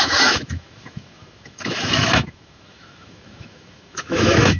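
Camper-trailer window blinds being pushed open three times, each a short sliding swish, the later two ending in a sharp click.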